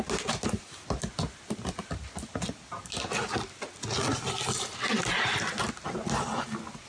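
Scissors slicing along the packing tape of a cardboard box, a rough scraping rip in the second half, after scattered light taps and rustles of hands on the cardboard.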